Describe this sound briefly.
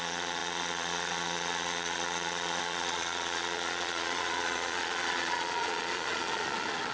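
Kubota M6040 tractor's diesel engine running steadily under load as it pulls a rear rotary tiller through the soil.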